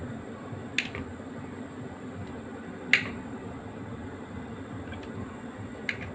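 Kitchen knife clicking against a ceramic plate as it cuts through soft paneer: four sharp clicks a second or two apart, the loudest about two and a half seconds in, over a steady high-pitched whine.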